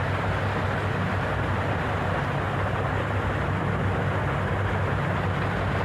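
Steady background noise with a low hum, with no distinct events.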